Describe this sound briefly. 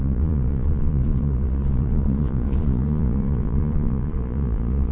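A Mercedes-Benz C200 Coupe's turbocharged four-cylinder engine and tyres make a steady low rumble, heard from inside the cabin while the car is driven without hard revving.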